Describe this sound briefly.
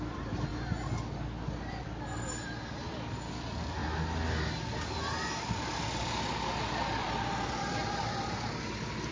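Busy city street ambience: motor traffic running.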